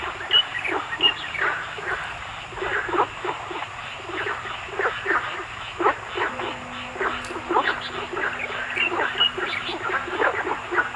Zhonggua Rd., 桃米里 - Ecological pool
Bird sounds, Frog sounds
Zoom H2n MS+XY